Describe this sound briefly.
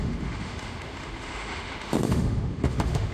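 Fireworks display.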